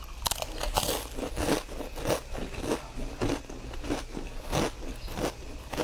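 Potato chips being bitten and chewed: a steady run of dry, crisp crunches, about two or three a second.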